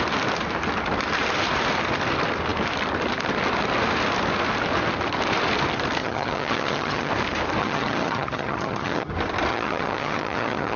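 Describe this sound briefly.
Heavy 6 mil plastic sheeting crackling and flapping steadily as it is dragged over a wire hoop frame in the wind.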